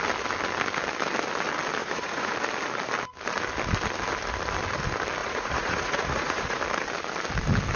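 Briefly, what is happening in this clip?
Heavy rain falling steadily, an even hiss.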